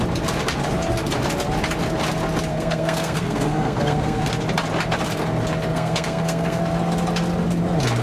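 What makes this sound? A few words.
rally car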